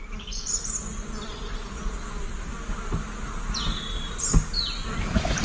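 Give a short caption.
Woodland ambience: small birds chirping over a steady hiss.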